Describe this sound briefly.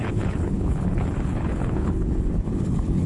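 Yamaha Rajdoot RD 350's air-cooled two-stroke twin riding alongside.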